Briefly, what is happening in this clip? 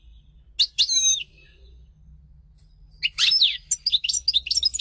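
European goldfinch singing: three bursts of quick, high twittering notes.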